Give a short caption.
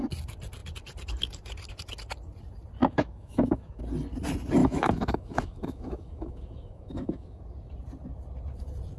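Hand handling of an old wooden bookbinder's plough: scattered scratches, scrapes and clicks of wood and rusty metal parts as its wooden screw is turned and the parts are moved, with a few louder knocks along the way.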